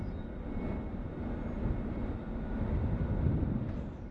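Steady low industrial rumble from a steelworks, with a faint steady high tone running over it; it fades out near the end.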